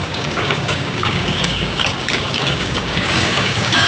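Stir-frying: water spinach sizzling in a wok, with a metal spatula scraping and clinking against the pan several times, the loudest clink near the end.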